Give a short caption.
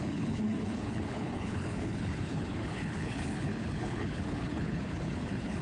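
Double-stack intermodal container train rolling past: the steady rumble of loaded well cars, with wheels clacking over the rail joints.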